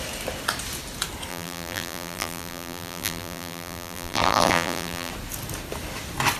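Hands working on a paper poster craft: faint scattered clicks and light rustles of construction paper, with one louder rustle about four and a half seconds in.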